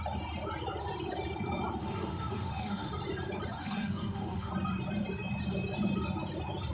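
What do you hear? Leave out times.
Steady engine and road noise of a moving bus, heard from inside the cabin.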